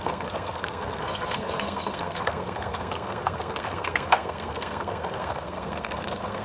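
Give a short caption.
Rain and fire ambience.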